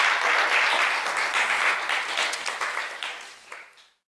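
Audience applauding, a dense patter of many hands, fading and then cut off about three and a half seconds in.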